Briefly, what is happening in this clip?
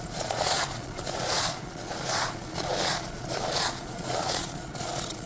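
Unsweetened corn flakes being crushed by hand in a stainless steel bowl.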